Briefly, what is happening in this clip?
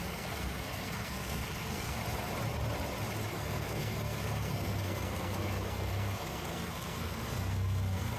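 A 2004 Honda CR-V's 2.4-litre four-cylinder engine idling steadily, heard from underneath the car.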